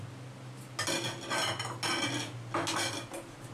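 Stainless steel bowl clinking and rattling as boiled potato pieces are moved around in it by hand: about five short clattering knocks with a metallic ring, over a steady low hum.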